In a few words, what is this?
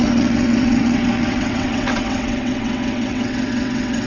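machine hum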